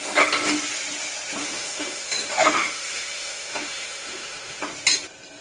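Onion-tomato masala sizzling in hot oil in an aluminium pressure cooker while a spoon stirs it, scraping against the pot several times. The sizzle drops suddenly near the end.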